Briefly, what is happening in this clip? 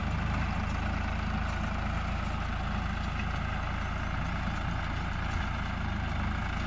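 Sonalika RX 47 tractor's diesel engine running steadily while it drives a Kartar round baler through straw, the baler working behind it.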